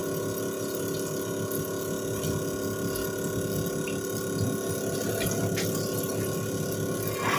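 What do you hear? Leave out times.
Small DC water pump running with a steady hum while water trickles into a stainless steel sink drain, with a few faint clicks.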